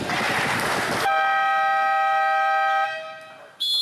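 A loud burst of noise, then a basketball game horn sounding one steady blast of about two seconds, then a short high referee's whistle near the end.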